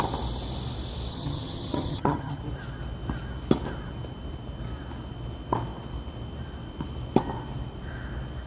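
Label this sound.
tennis ball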